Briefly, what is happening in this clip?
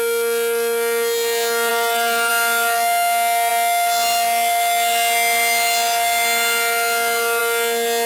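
Federal Signal 500-DH-TT outdoor warning siren sounding a steady alert: two steady pitches held together, swelling and fading as the rotating twin horns sweep around.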